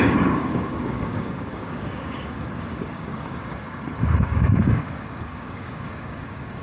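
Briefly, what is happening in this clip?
An insect, most like a cricket, chirping in high, quick, evenly repeated pulses.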